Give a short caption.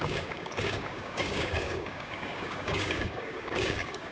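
Hollow-chisel mortiser running, its square chisel and auger plunging repeatedly into a pine beam to cut a mortise.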